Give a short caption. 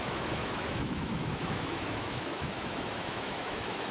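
Water rushing steadily down a small rocky cascade in a stream.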